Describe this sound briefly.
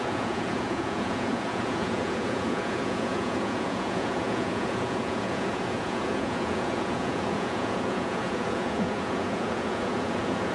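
Loud, steady rush of water, like a waterfall or a river in spate, unchanging throughout. It cuts in and cuts off abruptly.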